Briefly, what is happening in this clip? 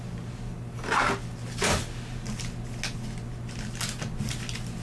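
A 2020 Donruss Elite football card box being opened and its foil packs crinkled and torn open, with scattered sharp clicks of cardboard and cards being handled.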